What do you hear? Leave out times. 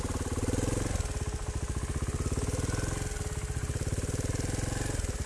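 Trials motorcycle engine running.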